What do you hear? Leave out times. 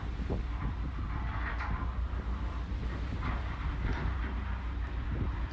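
A purse seiner under way: its diesel engine runs with a steady low drone, over the rush of water churning along the hull. Irregular short knocks and rattles come from the deck gear.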